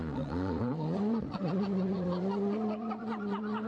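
R5 rally car's turbocharged four-cylinder engine under hard throttle on a gravel stage. Its pitch dips and climbs through the first second and a half, then holds a steady high note as the car drives away.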